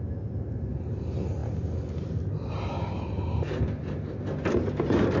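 Sheet-metal casing of an air-conditioner condenser unit being handled, with several knocks and rattles about four and a half seconds in, over a steady low hum.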